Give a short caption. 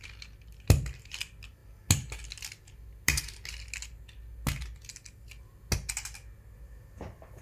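Small plastic toy cars clicking and clacking against each other as they are dropped and set down one after another.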